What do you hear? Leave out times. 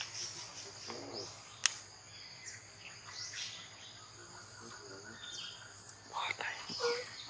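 Birds chirping over outdoor ambience.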